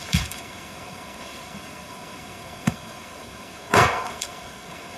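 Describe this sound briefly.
An axe chopping into a fallen log.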